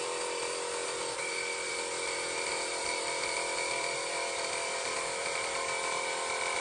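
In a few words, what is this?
tyre inflator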